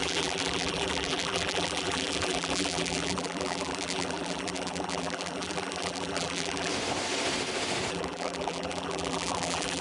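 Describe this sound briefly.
Small locomotive running along the line, heard from its footplate.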